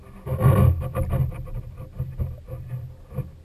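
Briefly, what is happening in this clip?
Muffled water noise picked up by an underwater camera in its housing on a pole.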